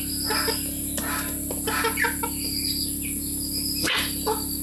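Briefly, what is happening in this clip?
Domestic chickens feeding on scattered rice, with short clucks and high chirps and the taps of beaks pecking the ground.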